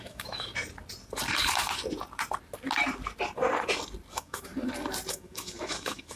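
Satin ribbon and wrapping paper rustling and crinkling under the fingers as a bow is tied on a gift box, in short, irregular crackles, loudest about two seconds in.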